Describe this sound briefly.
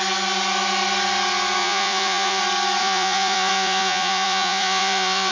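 DJI Mavic Mini quadcopter's propellers buzzing steadily in flight, a high hum with several evenly spaced overtones.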